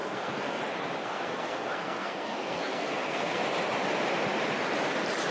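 Ocean surf washing on the beach, a steady rushing that grows a little louder about halfway through.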